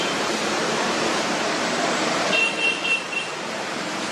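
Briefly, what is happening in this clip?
Heavy road traffic on a rain-soaked road: a steady hiss of tyres on wet asphalt mixed with bus, car and scooter engines. A few short vehicle horn beeps sound now and then.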